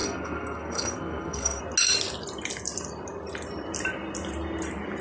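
A metal utensil stirring chicken drumsticks in a wet yogurt and spice marinade in a glass bowl: soft wet squelches and light clinks against the glass, with one sharper clink about two seconds in. A steady low hum runs underneath.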